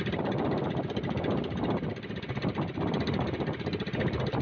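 Engine of a small motorized outrigger boat running steadily while under way, with a fast, even beat.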